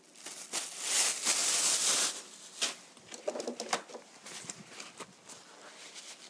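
Thin plastic bag crinkling loudly for about a second and a half as it is handled, followed by a few light clicks and softer rustles.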